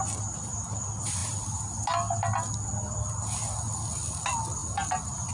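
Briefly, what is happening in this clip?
A steady, high-pitched insect chorus shrilling without a break.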